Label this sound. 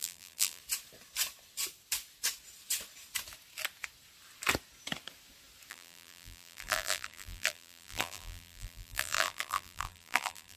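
snapping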